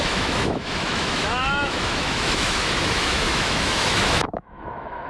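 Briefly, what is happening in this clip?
Rushing whitewater of a big river rapid, with wind buffeting the microphone as a raft runs through the waves.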